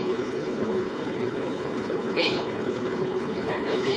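A steady low hum runs throughout, with faint voices from elsewhere and a short higher-pitched sound about two and a half seconds in.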